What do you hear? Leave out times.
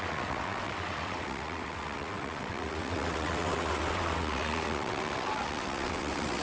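Street traffic.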